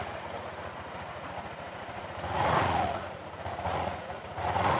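Honda Vario 125 single-cylinder scooter engine running with the CVT cover off, revved in short throttle blips, the strongest a little over halfway through. The CVT drive belt and pulleys spin freely, and the knocking from the front pulley is gone now that the worn slider pieces are fixed.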